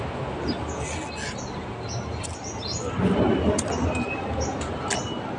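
Small birds chirping over and over, with a steady scraping rustle and a couple of sharp clicks as a knife strips leaflets from coconut-leaf midribs.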